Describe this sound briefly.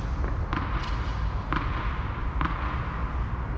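Tennis ball being struck by rackets and bouncing on the court during a rally.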